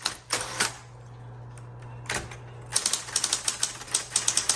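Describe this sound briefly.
Smith Corona Coronet Automatic 12 electric typewriter being typed on fast: a quick, even run of type-bar strikes over the steady hum of its running motor.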